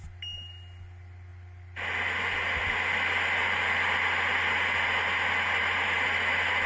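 Steady hiss of static noise that starts suddenly about one and a half seconds in and holds to the end, over a low electrical hum. Just before it there is a faint click and a brief high beep.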